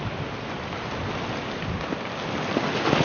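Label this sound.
wind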